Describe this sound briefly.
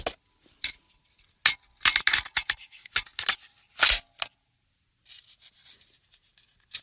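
Handgun magazine being loaded and clicked into place.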